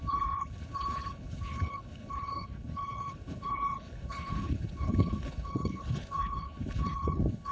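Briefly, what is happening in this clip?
A truck's reversing alarm beeping steadily and evenly, one repeated tone, over the low running of its engine as it backs a boat trailer down a launch ramp into the water.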